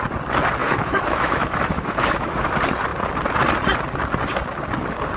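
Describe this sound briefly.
Wind rushing and buffeting over the microphone of a camera riding along a road, a steady noisy rush with frequent short gusty thumps, mixed with road noise.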